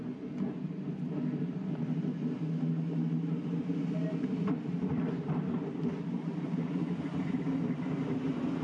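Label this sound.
tram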